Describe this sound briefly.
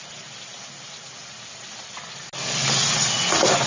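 Goat head meat frying in oil in a metal pot, sizzling, while a steel ladle stirs and scrapes it with sharp knocks against the pot.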